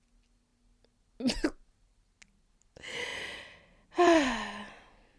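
A woman's voice mimicking vomiting: a short sound about one and a half seconds in, a breathy heave, then a louder retching sound whose pitch falls, the loudest part near the end.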